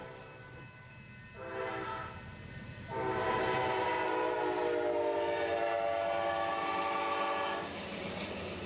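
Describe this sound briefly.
Amtrak passenger train's locomotive horn sounding a long blast, a short one.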